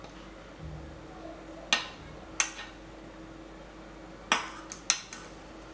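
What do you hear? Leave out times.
Metal forks clinking and scraping against a small stainless steel saucepan of melted chocolate as cake pieces are dipped and turned in it: a handful of sharp clinks at irregular intervals.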